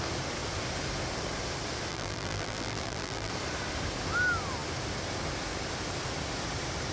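Steady rush of a waterfall plunging into a pool. About halfway through, a single short call briefly rises and falls in pitch over the water noise.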